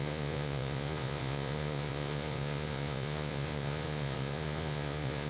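Steady drone of a Western Star semi truck's engine and road noise, heard from inside the cab while cruising at highway speed.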